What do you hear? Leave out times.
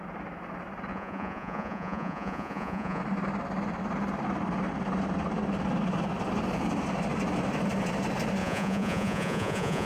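Steam locomotive 03 1010, a three-cylinder German express engine, working its train on the approach, growing steadily louder as it draws near and passes close by.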